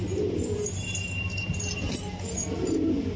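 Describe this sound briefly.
A flock of domestic pigeons cooing.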